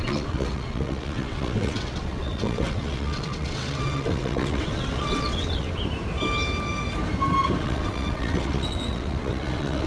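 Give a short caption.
Circus train's coach and container flatcars rolling past on jointed track: a steady low rumble with occasional knocks from the wheels and short, high-pitched wheel squeals coming and going.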